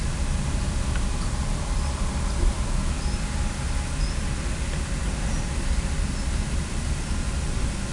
aubignan, grape plantage
In the early morning time. The silent, hightone atmosphere of the fields filled with insects and birds. A plane passing by in the far distance and the sound of the cutting of grape vines with a scissor.
international sonic ambiences and scapes
Aubignan, France, 28 August 2011